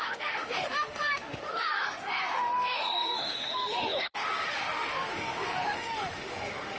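Sideline crowd of spectators and players shouting and talking over one another, with one steady, high whistle blast of about a second midway through: a referee's whistle blowing the play dead.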